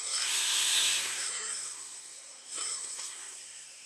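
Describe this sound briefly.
Electric balloon pump running as it fills a latex LED balloon: a steady rush of air with a motor whine that rises and falls.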